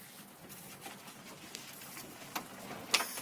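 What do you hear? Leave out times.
Low, steady rumble heard inside the cab of a 1968 GMC 4903 coach as it moves along, with scattered knocks and rattles.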